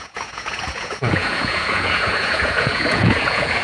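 Water noise as the camera goes under the river surface a little after a second in: a steady, muffled underwater rush with scattered dull knocks from the diver's movements, the strongest about three seconds in.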